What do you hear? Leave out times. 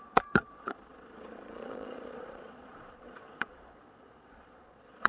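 Off-road motorcycle engine heard from the bike itself, rising and falling in swells as the throttle is opened and closed along a rough dirt track.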